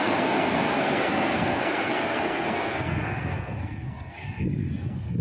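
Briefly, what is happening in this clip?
Small ocean waves breaking and washing up the beach.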